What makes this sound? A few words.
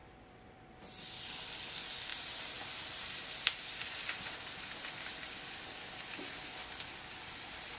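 frying food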